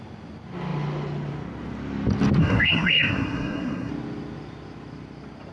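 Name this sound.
bulbul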